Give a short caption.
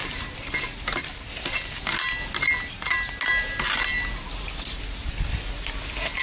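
Metal spoon stirring and scraping cauliflower in a steel wok, clinking against the pan.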